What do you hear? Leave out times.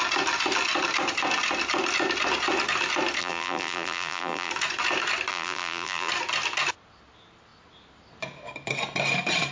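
A spoon stirring briskly in a tall drinking glass, clinking rapidly against the glass as salt and sugar are stirred into the liquid.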